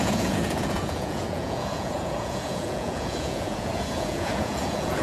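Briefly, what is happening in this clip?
Freight train of covered hopper cars rolling past at close range: a steady, loud rumble and clatter of steel wheels on the rails.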